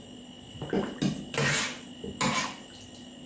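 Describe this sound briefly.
A spoon knocking and scraping in a stainless steel food-processor jug as chicken soup is stirred and scooped. There are a dozen or so separate clinks and scrapes at irregular intervals, with some splashing of liquid.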